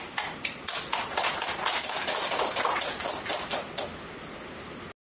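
A small audience applauding, with many separate hand claps for about four and a half seconds before they die away. The sound then cuts off suddenly.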